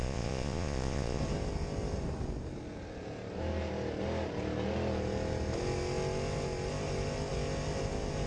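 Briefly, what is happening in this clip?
Crate Late Model dirt race car's V8 engine heard from inside the cockpit, running hard at high revs.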